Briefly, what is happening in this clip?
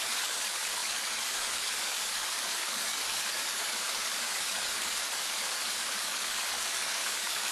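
Small waterfall, several thin streams spilling over a rock wall and splashing into a shallow pool: a steady, unbroken hiss of falling water.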